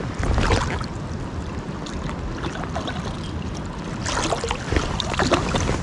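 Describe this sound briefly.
Steady wash of moving creek water and wind on the microphone, with scattered splashes and knocks as a hooked trout is played in to the landing net.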